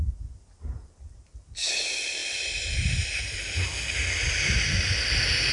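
A person breathing out slowly and audibly, starting about one and a half seconds in: a steady hiss of air for about four seconds that ends in a short, sharp, louder push. This is the slow exhale with a final sharp expulsion that closes a cycle of Tibetan heat-producing breathing.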